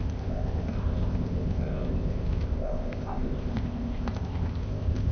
head of an island, arcades, Mitte, Berlin, Germany - walking, clogs
river traffic and another light turn of S-bahn train tracks ... seems only curves in the city are train and river curves ... rain starts
Sonopoetic paths Berlin